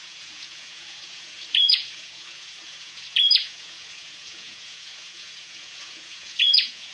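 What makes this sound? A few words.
songbird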